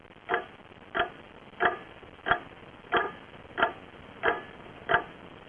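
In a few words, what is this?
clock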